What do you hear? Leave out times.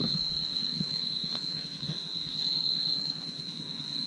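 Steady, high-pitched chirring of a night-insect chorus, most likely crickets, going on without a break. A few faint snaps and knocks come through it.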